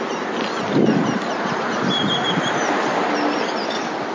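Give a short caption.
Street ambience: many small birds chirping over a steady hum of traffic.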